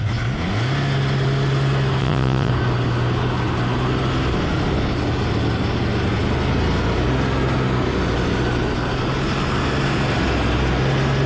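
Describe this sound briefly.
1979 Scorpion Whip TKX snowmobile's two-stroke engine running under way.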